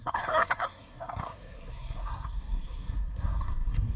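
A male wild turkey gobbling close by: one loud rattling gobble about a quarter second in, then three shorter calls. A low rumble grows through the second half.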